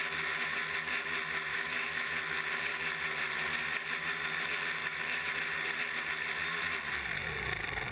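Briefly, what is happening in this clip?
Quadcopter's electric motors and propellers whining steadily in flight, the pitch wavering briefly now and then.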